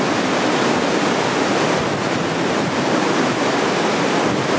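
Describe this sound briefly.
Steady rushing of flowing water, an even unbroken hiss.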